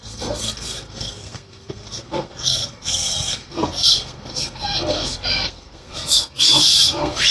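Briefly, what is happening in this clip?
Piglets squealing in a series of shrill, wavering bursts as they are picked up and carried by hand.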